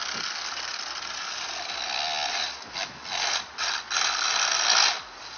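Electric RC truck's drivetrain grinding and rasping as it creeps along at low speed, breaking into stop-start bursts in the second half. This is the scratching the owner puts down to too much play at the main spur gear.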